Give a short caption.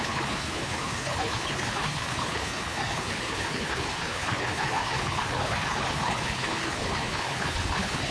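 Steady rushing and splashing of pool fountain jets spraying into the water, with no breaks.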